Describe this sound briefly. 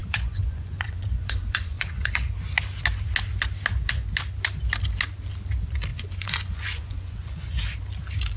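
Small snail shells being cracked and crushed between the fingers.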